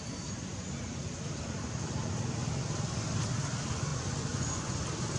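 Steady low rumble of outdoor background noise, growing slightly louder toward the end.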